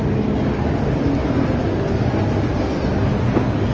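Indoor shopping mall ambience: a steady low rumble with indistinct murmur echoing through a large multi-storey atrium, and a single faint click near the end.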